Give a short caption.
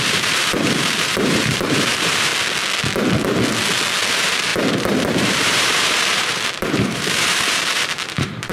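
Lesli 'Massive Escape' compound firework cake firing shot after shot.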